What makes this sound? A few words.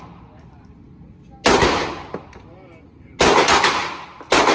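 pistol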